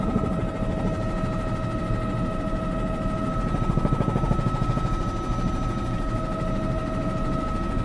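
Helicopter engine and rotor noise heard from inside the cabin through the reporter's headset microphone: a steady low rumble under a constant high-pitched whine.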